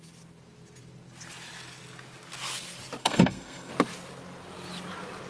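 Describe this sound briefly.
Car's driver door opened from inside.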